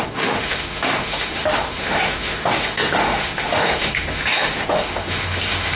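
Stirring a wet, sticky mix of sourdough starter, oil and sugar in a bowl, in repeated strokes about twice a second.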